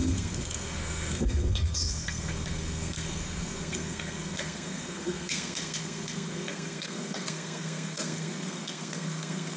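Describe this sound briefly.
Scattered sharp metallic clicks and clinks of a torque wrench and socket being worked around the cylinder base nuts of a Lycoming O-320 engine.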